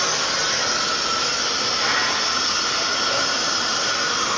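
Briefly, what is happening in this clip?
Spindle of an Alu Ranger vertical panel machine milling a solid 3 mm aluminium sheet.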